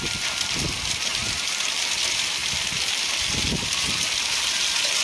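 Heavy rain mixed with hail pelting a flat concrete roof, a loud, steady hiss. Gusts of storm wind buffet the microphone with low rumbles now and then, strongest near the middle and near the end.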